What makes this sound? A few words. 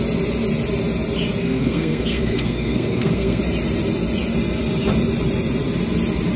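griddle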